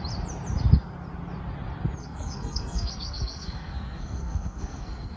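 Small songbird singing in quick runs of short, falling high chirps, over a steady low rumble. A single dull thump about half a second in is the loudest sound.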